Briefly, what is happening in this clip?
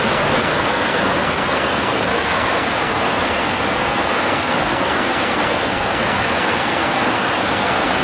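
Fast-flowing river water rushing over rapids.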